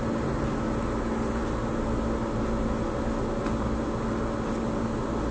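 Steady background hum and hiss with no speech: a low hum carrying a few steady tones. Two or three faint clicks come through it.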